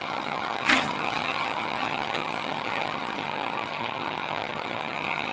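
Steady street background noise with a vehicle hum, broken by a single sharp click about half a second in.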